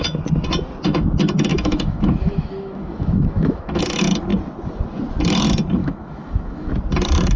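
Socket ratchet wrench clicking in about five short runs as it turns a bolt on a solar panel mounting rail.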